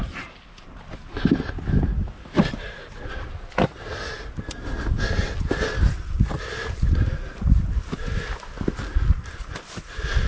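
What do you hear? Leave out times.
Hiking boots stepping and scuffing on bare rock during a scramble, with irregular knocks and scrapes and uneven low bumps from the camera being carried.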